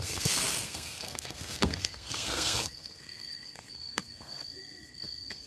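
Rustling and shuffling with a couple of short hissy bursts, about half a second in and again near the middle, and a few sharp clicks. A faint steady high whine runs underneath and stops near the end.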